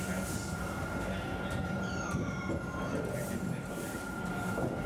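Alstom Citadis tram running along the track, heard from the driver's cab: a steady rumble of wheels and running gear under a constant high tone, with a brief falling squeal about two seconds in.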